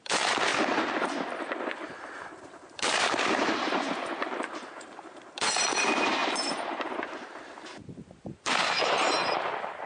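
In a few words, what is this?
rifle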